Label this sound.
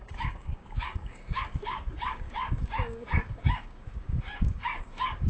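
dog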